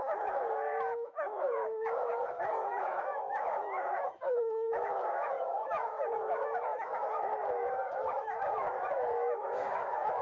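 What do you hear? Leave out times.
Several hunting hounds baying and howling without pause at a big cat they have cornered, their voices overlapping.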